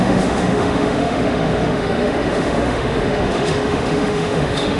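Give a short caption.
Taipei Metro train running along the track, heard from inside the passenger car: a steady rumble of wheels and running gear with a constant hum and a few faint clicks.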